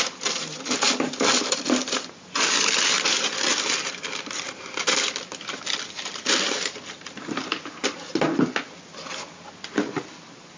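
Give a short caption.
Tissue paper crinkling and rustling as it is handled and pulled away from a shoe.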